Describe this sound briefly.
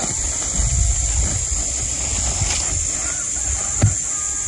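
Steady high-pitched drone of insects.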